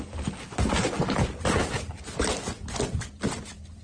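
A fabric backpack being handled: irregular knocks and rustles from its straps and fabric, a few strokes a second, dying away near the end.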